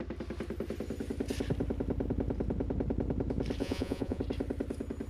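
Lanzar 1600-watt dual-voice-coil subwoofer playing a 10 Hz test tone, heard as a rapid flutter of about ten pulses a second from the cone pumping air. It grows louder from about one and a half seconds in, then eases off near the end.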